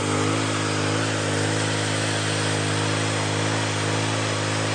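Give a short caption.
Mister Sawmill Model 26 portable bandsaw mill, its gasoline engine running at a steady speed as the band blade saws through a hard, seasoned red oak log.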